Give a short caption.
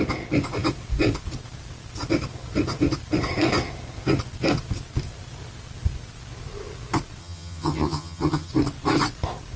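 Pointed metal dip-pen nib scratching faintly across paper in short strokes as calligraphy letters are written out.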